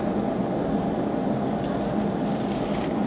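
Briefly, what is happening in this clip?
Steady cabin drone of an Airbus A321's jet engines, heard from a window seat while the airliner taxis on the ground.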